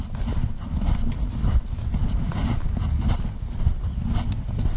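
Wind buffeting the camera microphone: a loud, uneven low rumble, with a few light clicks of the camera being handled.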